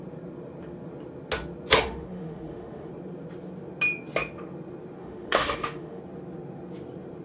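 Blacksmith's hammer, tongs and steel tooling knocking on an anvil: two sharp metal strikes about half a second apart, then a ringing clink and a second clink about four seconds in, and a short rattling clatter of metal a little later.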